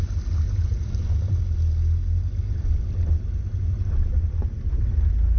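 Off-road vehicle crawling up a rocky dirt trail: a steady low rumble from the engine and drivetrain, with faint scattered ticks of tyres rolling over loose rock.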